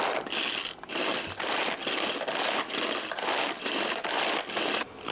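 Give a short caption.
Hand-pulled mini food chopper mincing carrot.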